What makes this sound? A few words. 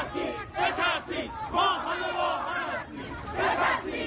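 crowd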